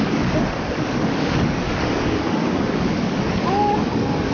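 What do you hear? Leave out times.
Whitewater rapids of a flooded river rushing around an inflatable raft: a steady, dense rush of water, mixed with wind buffeting the action-camera microphone.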